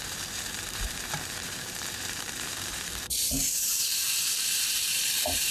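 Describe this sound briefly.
Fish and vegetables sizzling in a hot stainless-steel frying pan, with scattered light clicks of a metal spoon and tongs against the pan.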